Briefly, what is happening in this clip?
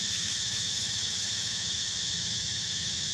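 Steady outdoor background ambience: an even high-pitched drone and hiss over a low rumble, with a few faint clicks.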